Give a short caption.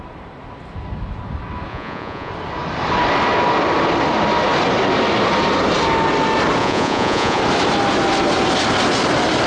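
Boeing 787-9's twin turbofan engines at takeoff thrust as the airliner climbs out.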